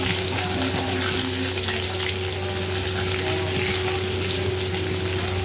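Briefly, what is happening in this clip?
Sliced onions and green chillies sizzling in hot oil in a metal kadai, with a metal spatula scraping and clicking against the pan as they are stirred. A steady low hum runs underneath.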